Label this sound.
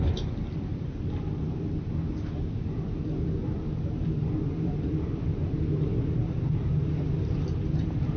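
truck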